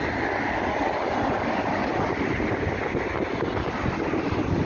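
Cars driving past on a city street: steady tyre and engine noise, with a few sharp clatters about three seconds in.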